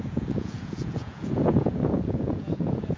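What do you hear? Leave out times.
Outdoor ambience.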